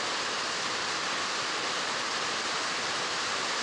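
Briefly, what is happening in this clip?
Heavy rain on a sheet-metal roof: a loud, steady hiss.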